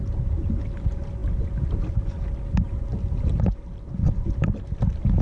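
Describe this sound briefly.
Wind buffeting the microphone over water lapping against a bass boat's hull, with a faint steady hum and a few small sharp knocks.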